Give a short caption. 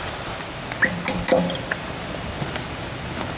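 Footsteps on gravel and a few light knocks.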